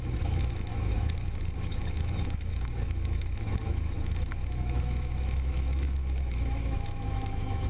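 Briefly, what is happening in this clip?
Arctic Cat Prowler 1000 UTV's V-twin engine running steadily at driving speed on a dirt trail, heard from inside the open cab, with a deep low rumble and a shifting engine note.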